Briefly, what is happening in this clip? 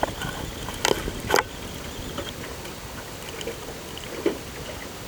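Knocks and clicks aboard a small wooden sailboat, muffled by a waterproof camera case, over a faint steady hiss.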